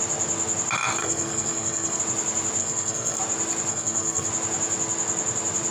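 A cricket chirping in a fast, steady high-pitched trill over a faint steady hum, with a single sharp clink about half a second in.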